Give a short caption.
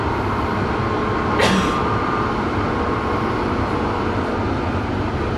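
Inside a DUEWAG B80D light-rail car running between stops.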